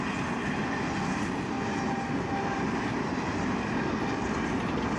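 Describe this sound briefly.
Diesel locomotive horn of a WDP4 blowing long and loud as the express runs through at about 105 km/h.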